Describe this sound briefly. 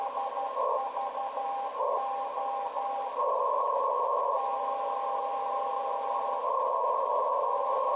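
Morse code from the Olympia Radio (SVO) coastal station on 8424 kHz, heard through a Kenwood TS-590S receiver in CW mode: a steady mid-pitched beat tone keyed into dots and dashes, with a few long unbroken stretches of tone. Bursts of hissy static fill the receiver's narrow CW filter in between.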